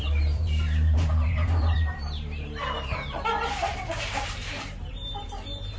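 Chickens clucking, with a low hum that cuts off about two seconds in.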